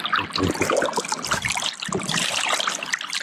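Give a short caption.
Close water trickling and dribbling in many small splashes, varying but never stopping.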